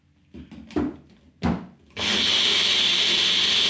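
A few knocks as the upturned cup of a small personal blender is set onto its motor base. About two seconds in, the blender motor starts and runs steadily at full speed, blending a smoothie.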